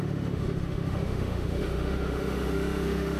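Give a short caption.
Small dirt bike's engine running under the rider, its revs rising and falling as the throttle is opened and closed.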